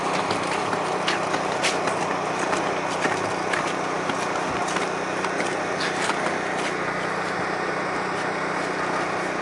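A small engine running steadily at an even speed, with scattered light clicks and knocks over it.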